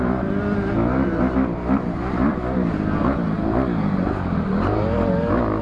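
Dirt bike engine revving up and down as the throttle is worked, its pitch rising and falling repeatedly, about once a second.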